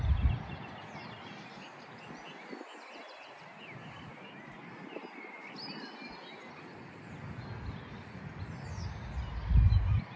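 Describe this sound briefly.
Birds chirping and singing in scattered short calls over a steady outdoor hiss, with irregular low rumbles coming and going.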